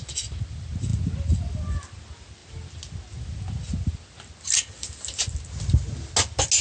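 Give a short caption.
A manual caulking gun being squeezed to dispense construction adhesive, with a low, uneven rumble throughout.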